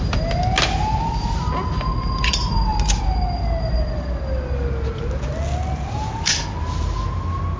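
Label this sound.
siren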